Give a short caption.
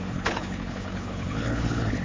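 A motor running steadily.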